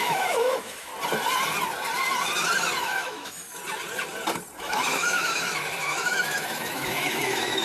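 The electric motor and gearbox of a scale RC crawler truck whine as it crawls uphill, the pitch rising and falling with the throttle. The whine drops away briefly a few times, near half a second in and twice around three and a half to four and a half seconds in.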